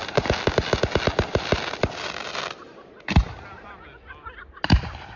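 Fireworks display: a rapid string of sharp bangs, about five a second, from a multi-shot firework cake, ending with a brief fading crackle about two and a half seconds in. Then three separate deep booms of larger shells follow over the next three seconds.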